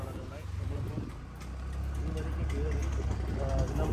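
Street sounds: the low rumble of a vehicle engine, growing louder through the second half, with people's voices talking nearby.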